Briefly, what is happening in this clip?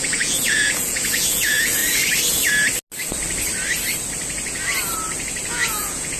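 Insects buzzing steadily at a high pitch.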